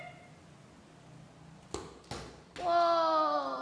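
A football kicked on a tiled floor: two sharp knocks about two seconds in, a third of a second apart. Then a child's long yell, slowly falling in pitch, the loudest sound.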